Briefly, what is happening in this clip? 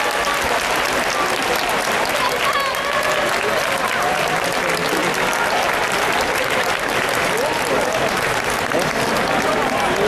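A large crowd of spectators applauding and cheering after a sumo bout, with voices calling out over the clapping.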